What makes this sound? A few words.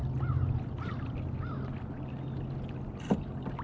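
trolling motor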